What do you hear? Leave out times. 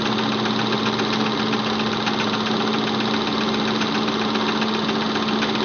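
Film projector running: a steady mechanical whirr with a fast, even clatter as the film advances, over a constant hum.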